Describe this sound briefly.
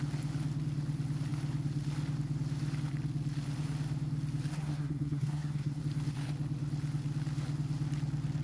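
Borewell air compressor running with a steady low drone while water and air blast out of a PVC casing pipe and splash down in a constant hiss.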